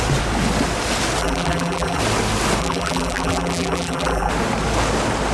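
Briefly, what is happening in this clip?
Twin outboard motors idling low as the boat moves slowly in toward the ramp, a steady low hum under wind noise on the microphone.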